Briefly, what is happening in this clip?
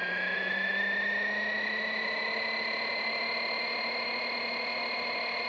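RC truck's electric motor and drivetrain whining as the truck slows.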